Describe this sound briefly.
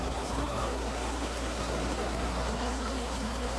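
Tractor diesel engine running steadily, a constant low hum.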